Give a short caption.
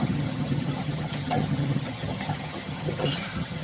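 Hand wrench work loosening the intake manifold bolts on a Jeep 4.0 straight-six.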